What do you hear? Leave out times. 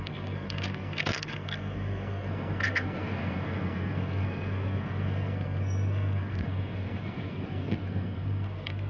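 A steady low engine hum that runs unchanged throughout, with a few sharp clicks and knocks on top.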